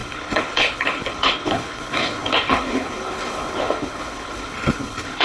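Hands working on a laptop's plastic casing and display hinge: a quick run of sharp clicks and taps, then a few more, with one louder knock near the end.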